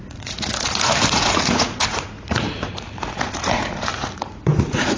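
Plastic wrapping around a pack of firecrackers crinkling and rustling as it is handled, with a few sharp clicks and light knocks.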